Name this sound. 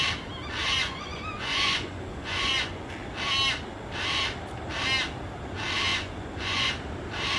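cockatoo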